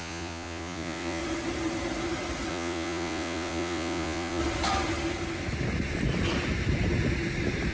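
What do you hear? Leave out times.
Vehicle running with a steady hum over a low rumble.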